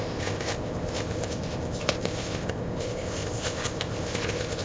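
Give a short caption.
Polypropylene ribbon crinkling and rustling as the loops and tails of a bow are handled and arranged, with many small irregular crackles.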